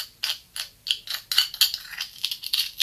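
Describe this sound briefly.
Metal teaspoon clinking and scraping against a small metal dish while scooping sugar, with sugar crunching under the spoon.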